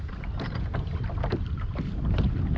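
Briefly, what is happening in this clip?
A hooked fish splashing and thrashing at the surface beside a boat, over wind on the microphone.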